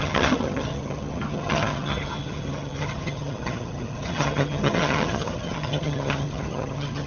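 Backhoe loader's diesel engine running steadily while its bucket scrapes and breaks up concrete paving blocks. Several sudden clattering knocks of the blocks come through, the loudest about half a second in and around five seconds in.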